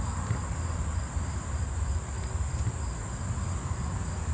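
Crickets trilling in a steady high-pitched chorus, with a fainter chirp beneath it repeating about three times a second.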